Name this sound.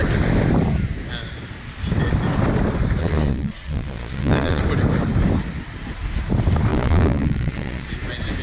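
wind noise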